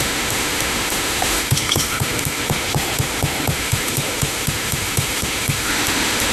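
Stone pestle pounding black peppercorns in a stone mortar: sharp, evenly spaced strikes about four a second, starting about a second in and continuing for about four seconds, then fading to fainter taps.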